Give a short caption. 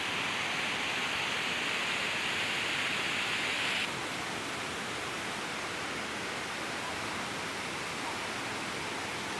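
Rushing water of a rocky mountain stream cascading over boulders in small waterfalls, a loud steady rush.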